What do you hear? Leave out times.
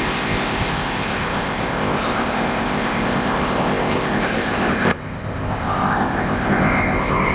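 Mil Mi-8-type helicopter flying in and passing close overhead: a steady rotor thrum with engine whine that grows louder as it approaches.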